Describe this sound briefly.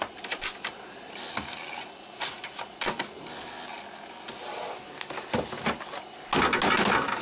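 Scattered plastic clicks and knocks from an IBM laptop and its removable bay drive being handled.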